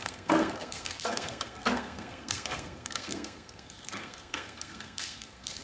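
Long-handled metal skimmers scraping and knocking against big cast-iron cauldrons of pilaf as the rice is stirred: an irregular clatter, about one knock a second.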